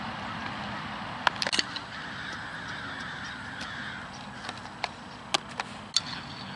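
A softball smacking into a leather fielding glove: a few short sharp pops, a cluster about one and a half seconds in and two more near the end, over faint outdoor hiss.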